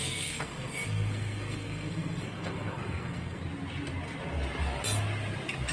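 A metal hand tool clinks and scrapes against a scooter's CVT cover as the cover is being taken off, over a low steady hum. The sharpest clink comes about four and a half seconds in, followed by a few lighter ones.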